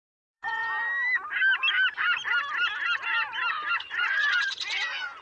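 A flock of birds honking, many calls overlapping at once, starting suddenly about half a second in.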